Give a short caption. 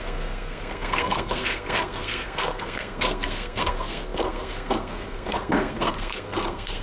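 Paper dress pattern being handled and drawn on at a work table: a stream of small, irregular scratches, rustles and light taps.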